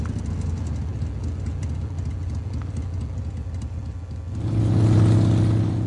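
Cruiser motorcycle engine running with a low, steady sound that gets louder and fuller about four and a half seconds in as the bike accelerates.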